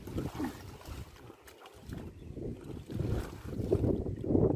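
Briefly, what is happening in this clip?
Hands sloshing and splashing through shallow muddy water, pulling up water hyacinth and mud with irregular wet squelches and rustles.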